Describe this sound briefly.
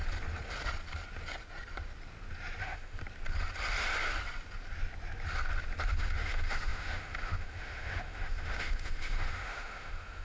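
Skis sliding and scraping over snow through a series of turns, each turn swelling into a swish, over a low rumble of wind on the camera microphone.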